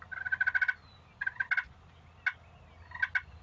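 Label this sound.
turkey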